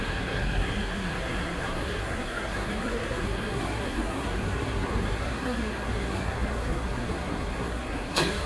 Qiyan Station, Taipei - Platform
Platform, Sony PCM D50 + Soundman OKM II
北投區, 台北市 (Taipei City), 中華民國, 4 June 2013